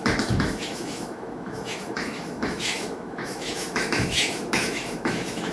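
Chalk writing on a chalkboard: faint, irregular taps and short scratches of the chalk stick against the board.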